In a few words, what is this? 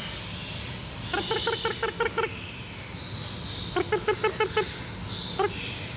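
animal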